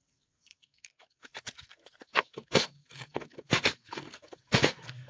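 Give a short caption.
Cordless impact wrench hammering on a car wheel's lug nuts to loosen them.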